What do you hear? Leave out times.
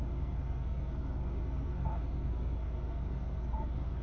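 Steady low rumble of a car idling, heard inside the cabin.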